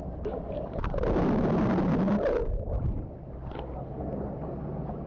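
Sea water sloshing and gurgling around an action camera held at the water's surface, muffled with a low rumble. It is loudest for about two seconds, starting just over half a second in.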